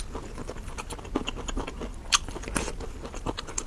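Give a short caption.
A person eating: chewing and biting into spicy crayfish and baby octopus, with many sharp, wet clicks and crunches at irregular intervals.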